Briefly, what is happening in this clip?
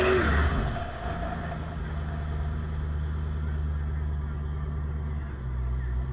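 Donk drag cars' V8 engines revving hard, the pitch climbing in two long pulls.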